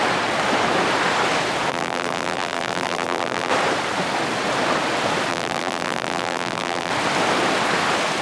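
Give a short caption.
Loud, steady rush of water.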